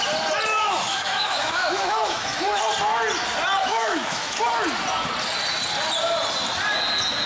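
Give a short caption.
Game noise in a large sports hall: many voices talking and calling out, and basketballs bouncing on the court floor, all echoing.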